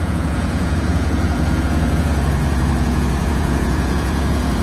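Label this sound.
crane engine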